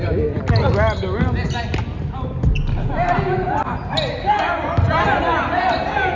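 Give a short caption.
A basketball bouncing on a hardwood gym floor, a few scattered thumps, with players' voices calling out over it.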